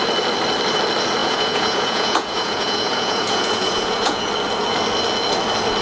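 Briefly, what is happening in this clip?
Japanese level-crossing alarm ringing steadily as the Kintetsu Ikoma Cable's cat-shaped funicular car approaches and passes, with a few sharp clicks from the car on the rails.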